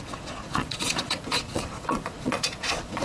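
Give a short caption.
Irregular metallic clicks and knocks as a brake caliper and its bracket are handled and worked into place over a new disc rotor.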